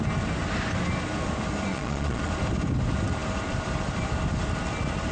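CSX freight train cars rolling past on the rails with a low rumble, mixed with gusts of wind buffeting the microphone.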